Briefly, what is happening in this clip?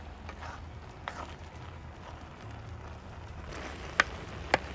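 A ladle stirring and scooping chopped raw jackfruit in a clay pot.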